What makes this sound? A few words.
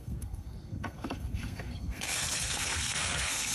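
plastic bag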